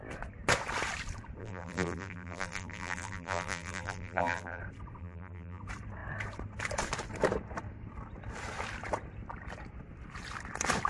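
Shallow muddy water splashing and sloshing in irregular bursts as a large catfish is grabbed and lifted by hand.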